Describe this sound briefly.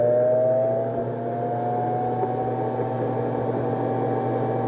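Roomba auto-empty Clean Base's suction motor emptying the robot's bin.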